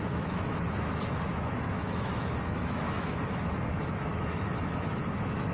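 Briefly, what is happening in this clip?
Steady running noise inside the cabin of a GAZelle Next A64R45 minibus driving along a road: the Evotech 2755A engine and tyre and road rumble, even and unbroken.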